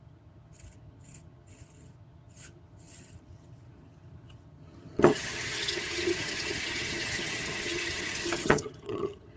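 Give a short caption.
A J.A. Henckels straight razor scraping through lathered beard stubble in a series of short strokes.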